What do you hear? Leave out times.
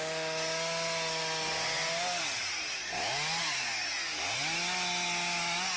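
Two petrol chainsaws cutting through a thick felled tree trunk, the engines revving up and down as they bog under load in the wood and pick up again.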